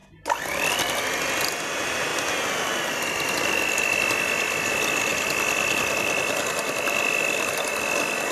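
Electric hand mixer switched on about half a second in, its motor whine rising and then holding steady as the twin beaters whip cream in a glass bowl.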